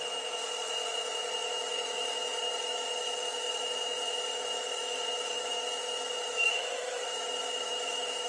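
Hydraulic pump of a 1:8-scale Caterpillar 390D model excavator running with a steady whine of several tones while a cylinder moves the stick. The pump surges briefly about six and a half seconds in.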